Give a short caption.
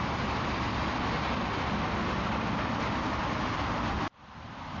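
Motorway traffic passing at speed, trucks and cars: steady tyre noise with the low drone of a lorry's engine in stretches.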